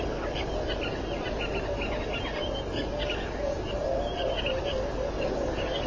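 Outdoor animal chorus: many short chirping calls over a dense, steady background, with one drawn-out call in the middle.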